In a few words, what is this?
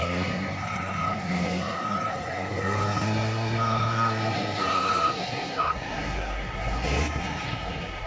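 motor grader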